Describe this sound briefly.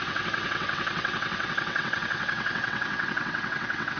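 Apolo 300-bar portable PCP air compressor running steadily with a rapid pumping beat and a high whine as it pumps an air rifle to near its 300-bar limit.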